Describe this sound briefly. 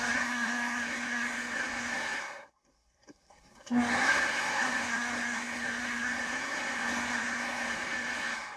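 Metal lathe running, its cutting tool turning a small metal bushing: a steady motor hum under the hiss of the cut.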